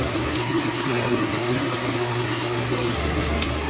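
Steady running noise of a fan, an even whirring hiss over a low hum, with a few faint clicks.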